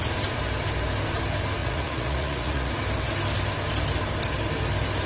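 A steady low hum, like a motor or fan, runs throughout, with a few light clicks from a hand-held metal lemon squeezer being worked and set down, most of them a little past the middle.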